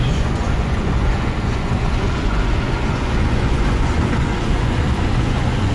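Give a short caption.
Engines and exhaust of 1984 Chevrolet pickups accelerating, the low rumble rising in pitch several times as they pull through the gears.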